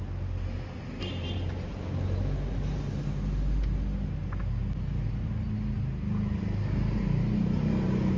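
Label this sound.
road traffic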